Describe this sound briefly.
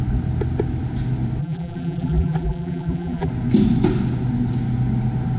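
Steel plates being worked on.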